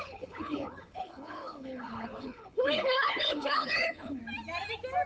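Several young children talking and shouting over one another as they play, with a louder burst of high-pitched shouting about two and a half seconds in.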